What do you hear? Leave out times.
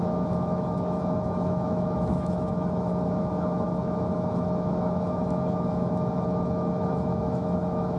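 Cabin noise inside a Bombardier CRJ900 on the ground, its rear-mounted GE CF34 turbofans running at idle: a steady hum made of several held tones over a constant rushing hiss, with no spool-up.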